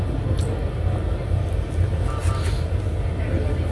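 Steady low machine hum of hospital room equipment, with a short faint beep a little over two seconds in.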